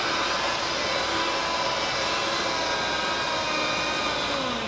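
Electric hand mixer running steadily, its beaters whipping instant chocolate pudding and heavy cream into a thick filling in a glass bowl. The motor's pitch drops near the end.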